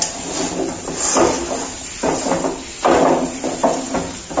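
Wooden spatula scraping and stirring a thick gram-flour and coriander dough around a metal kadhai, scraping the stuck mixture off the pan's sides, in repeated strokes about once a second.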